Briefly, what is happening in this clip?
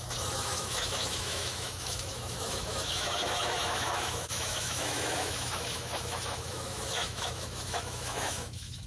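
Garden hose spraying water onto window glass: a steady hiss that swells and shifts as the spray moves.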